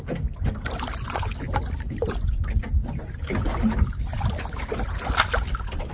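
Water trickling and splashing around a small open fishing boat while a longline is hauled in by hand, with scattered knocks and clicks against the hull.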